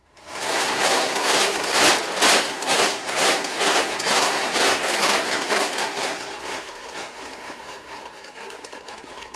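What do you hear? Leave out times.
A costume of hundreds of aluminium drink cans rattling and clattering as its wearer moves.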